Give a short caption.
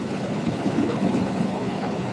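Commuter train running, heard from inside the carriage.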